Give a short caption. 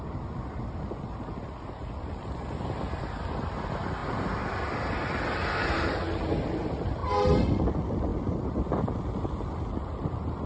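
Wind and road noise from a moving car.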